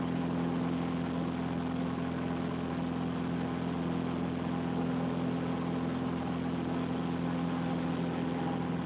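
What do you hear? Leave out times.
Cessna 182P's six-cylinder Continental O-470 engine and propeller running steadily at power as the plane climbs out after takeoff, heard from inside the cabin as a loud, even drone with a strong low hum.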